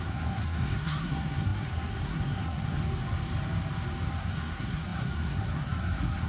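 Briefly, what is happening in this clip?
Steady low machine rumble with a constant high whine over it, the running fans and equipment of a restaurant kitchen, with a few faint clicks.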